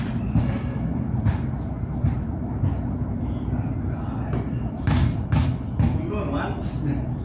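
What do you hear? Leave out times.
Men's voices chattering.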